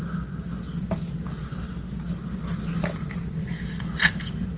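Small scissors snipping into a snake egg's leathery shell: a few faint, scattered snips over a low steady hum.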